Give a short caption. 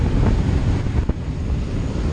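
Loud, steady rush of slipstream and engine noise inside a light jump aircraft's cabin with the door open in flight, the wind buffeting the microphone.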